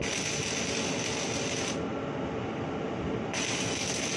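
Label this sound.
arc welder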